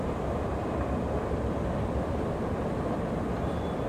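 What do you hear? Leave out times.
Long metro-station escalator running under a rider.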